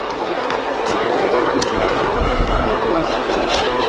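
Steady rushing of flowing river water, with a few faint clicks.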